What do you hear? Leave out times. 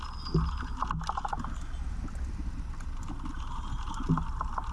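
Underwater sound picked up by a GoPro in its waterproof housing.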